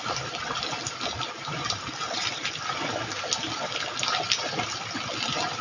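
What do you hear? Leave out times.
Water from a homemade outdoor shower pouring steadily over a person and splashing onto a bamboo slat floor, with irregular spattering.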